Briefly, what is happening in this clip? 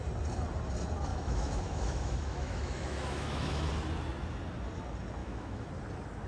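An electric tram passing close by.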